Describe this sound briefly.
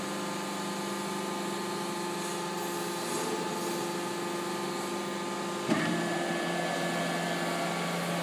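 Hydraulic power pack of an Enerpat HBA-SB220 sawdust baler running with a steady hum while the ram pushes a compressed sawdust bale out of the chamber.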